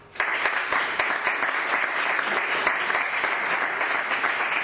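Audience applauding: dense clapping breaks out suddenly about half a second in and goes on steadily.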